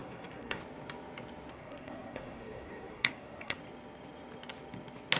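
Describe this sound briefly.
Irregular light clicks and taps of a screwdriver turning small slotted screws into a laminated steel stator frame, several quick ticks with pauses between them.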